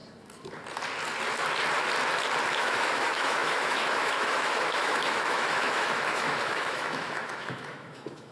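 Audience applauding after a speech: the clapping builds up over the first two seconds, holds steady, and dies away near the end.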